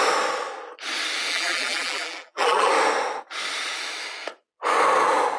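A man taking slow, deep breaths in and out, about three full cycles. Each cycle is a quieter, steady breath followed by a louder one that fades away.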